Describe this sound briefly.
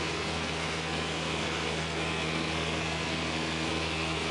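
Single-engine high-wing light airplane's engine and propeller running steadily in level flight, heard inside the cabin as an even drone with a hiss over it.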